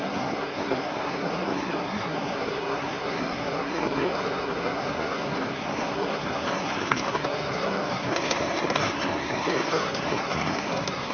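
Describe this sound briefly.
Small mountain creek running over a rocky bed: a steady rush of flowing water, with a few faint clicks.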